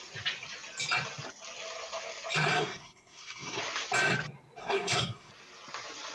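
Clinks and knocks of a frying pan and kitchen utensils, about four short clatters, as halloumi slices are laid into the pan, over a faint steady hiss.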